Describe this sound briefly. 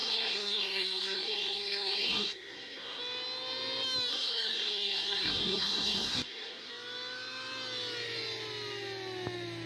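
Handheld electric wood planer running as it shaves the edge of a painted wooden beam: a loud, high motor whine whose pitch dips and recovers as the blades cut.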